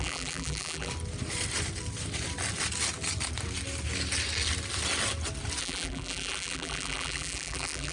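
Tissue paper crinkling and rustling as it is pulled and unwrapped from around a doll, a dense string of irregular crackles.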